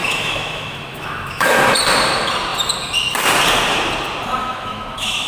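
Badminton rally: rackets striking the shuttlecock, with the loudest hit about one and a half seconds in, and players' shoes squeaking on the court mat, echoing in a large hall.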